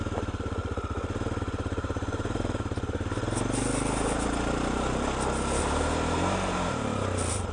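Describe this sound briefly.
Aprilia Pegaso 650 single-cylinder motorcycle engine under way, its pitch rising and falling with the throttle and gear changes.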